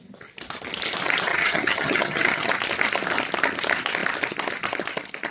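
Audience applauding: many people clapping together, building up about half a second in and dying away near the end.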